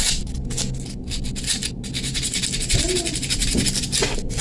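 Light, irregular scratching and rubbing of a small hand file on the cut ends of a thin brass bangle, deburring the edges so nothing is left sharp.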